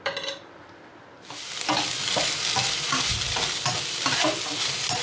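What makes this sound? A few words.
stir-frying food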